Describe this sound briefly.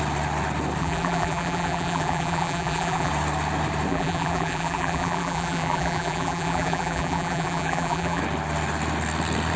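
Small two-seat piston helicopter running on the ground with its main rotor turning, engine and blades making a steady drone ahead of lift-off.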